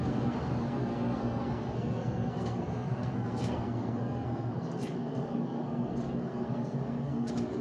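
Air-conditioner outdoor unit running: a steady low hum under an even fan-like rush, with a few faint clicks.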